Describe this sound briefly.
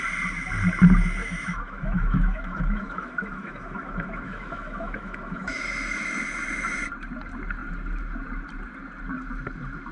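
Scuba regulator breathing heard underwater: bubbly gurgling exhalations alternating with hissing breaths drawn through the regulator, about three breath cycles over a steady faint high tone.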